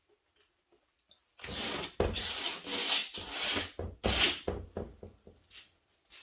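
A hand-held texture tool scraped and scratched back and forth over painted heavy watercolor paper on a wooden board. A run of rough rasping strokes starts about one and a half seconds in and lasts about three seconds, then a few fainter strokes follow.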